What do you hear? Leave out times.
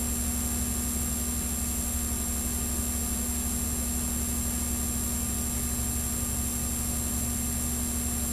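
Steady electrical hum and hiss with no other sound: the empty sound track of a silent film transfer.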